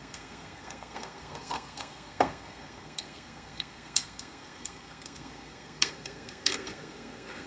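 Scattered sharp metal clicks of a wrench working the nut on the alternator's main output cable stud as it is run down and tightened. The loudest click comes about two and a half seconds in.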